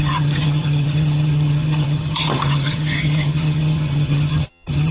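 A steel serving spoon clinks once, sharply, against the steel pot about two seconds in, with a few faint scraping ticks as fruit salad is spooned into a bowl, over a steady low hum. The sound drops out for a moment near the end.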